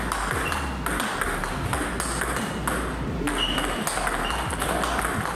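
Table tennis multi-ball practice with forehand drives: a rapid run of sharp clicks, several a second, as the balls come off the rubber bat and bounce on the table, some with a brief ringing ping.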